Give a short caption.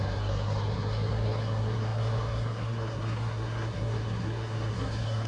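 A heavy farm engine runs steadily with a low hum.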